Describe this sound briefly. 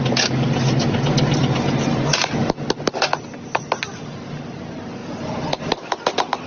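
Small hammer tapping a punch through cow leather to cut out a hydraulic jack seal: runs of quick, sharp taps with short pauses between, over a steady low hum.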